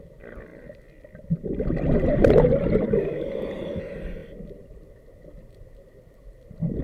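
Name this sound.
scuba bubbles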